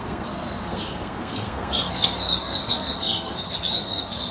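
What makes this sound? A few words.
bird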